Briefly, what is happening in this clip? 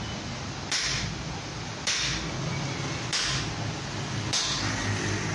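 Sledgehammer blows on an upright steel shaft, driving a tubewell bush fitting into place.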